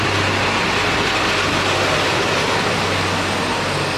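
Single-car diesel railcar idling at a station platform: a steady low engine hum under an even hiss.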